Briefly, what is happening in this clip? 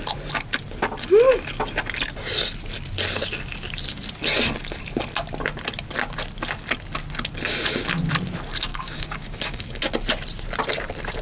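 Close-miked chewing of boiled octopus tentacle: a dense run of wet smacks and clicks.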